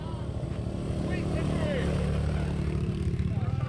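Honda ATC 200 three-wheeler's single-cylinder four-stroke engine running hard under full throttle in a race, growing louder over the first two seconds as it comes closer, then holding steady. People shout over it.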